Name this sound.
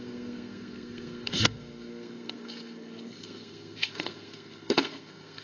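machine hum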